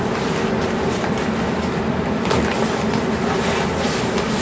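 A steady mechanical hum, with faint handling sounds and one light knock about halfway through as the unpowered massager is turned over in the hands.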